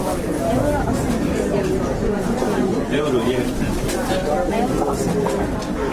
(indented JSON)
{
  "title": "bratislava, market at zilinska street - market atmosphere V",
  "date": "2010-09-18 10:45:00",
  "latitude": "48.16",
  "longitude": "17.11",
  "altitude": "155",
  "timezone": "Europe/Bratislava"
}